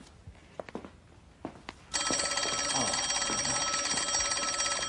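A telephone's electric bell ringing, one continuous ring of about three seconds that starts about two seconds in and stops shortly before the end. A few soft knocks come before it.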